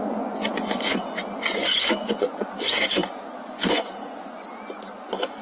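Handling noise close to the microphone: a run of sharp clicks and short scraping rasps, the loudest about one and a half and two and a half seconds in, with faint thin high chirps in the background.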